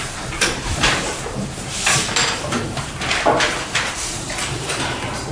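Classroom bustle: scattered knocks and scrapes of wooden desks, chairs and drawing things, irregular throughout, with children's voices now and then.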